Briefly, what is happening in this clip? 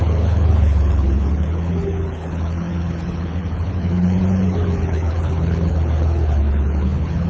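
Off-road 4x4's engine running steadily at low revs in low range, with tyres working through mud and puddle water on a rutted track.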